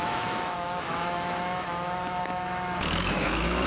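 Farm tractor engine running steadily, with a constant whine over its rumble. About three seconds in, the sound jumps to a louder, deeper engine rumble.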